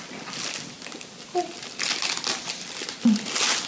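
Foil gift wrap crinkling faintly as it is handled and unwrapped, in a few short spells, the loudest near the end.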